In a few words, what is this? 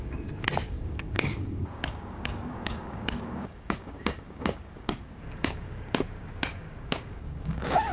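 tent peg hammering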